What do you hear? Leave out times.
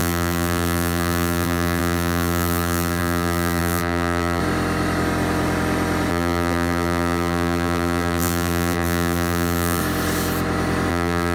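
Air compressor running steadily under the hiss of a gravity-feed paint spray gun spraying paint, really loud. The hiss eases off and comes back several times as the trigger is released and pulled again.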